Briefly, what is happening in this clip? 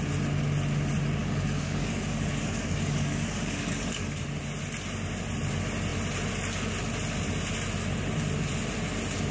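ODB 650 trailer-mounted leaf vacuum running steadily, its engine and fan drone mixed with the rush of leaves being drawn up the intake hose and blown into the truck's box.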